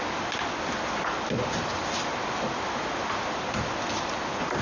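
Scattered light clicks and knocks of hand tools and plastic engine-bay parts being handled, about eight in all, the loudest about one and a half seconds in and another near the end.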